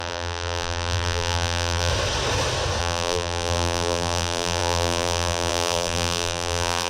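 Panavia Tornado's twin RB199 turbofan jet engines running loud as the jet rolls down the runway. The sound grows as it passes close and eases off near the end.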